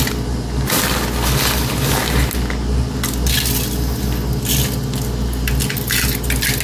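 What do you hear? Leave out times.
Plastic zip-top bag crinkling and rustling in irregular bursts as a hand reaches in and scoops out crushed-cracker breadcrumbs.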